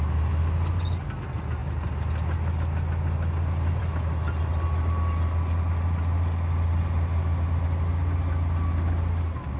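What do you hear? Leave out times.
Komatsu D68E crawler bulldozer's diesel engine working under load while pushing rock and dirt. Its steady low drone dips and picks up again several times as the load changes.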